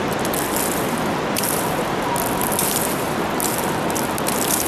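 Footsteps crunching in snow, irregular crisp crunches over a steady soft hiss of outdoor winter ambience.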